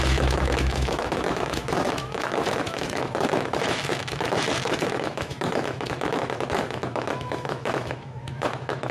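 Fireworks crackling: a dense volley of sharp pops and crackles from bursting spark stars, thinning out toward the end. A low steady tone runs under the start and cuts off about a second in.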